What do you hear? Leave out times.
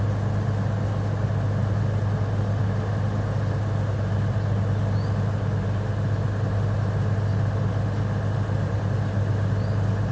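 Alishan Forest Railway DL-40 diesel locomotive's engine idling with a steady low hum.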